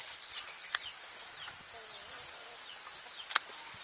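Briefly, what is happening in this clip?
Pruning shears snipping okra pods from the stalks.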